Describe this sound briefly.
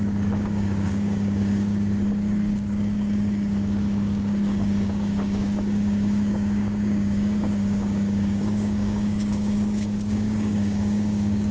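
Snowmobile engine running at a steady, unchanging pitch while riding, heard from the rider's seat.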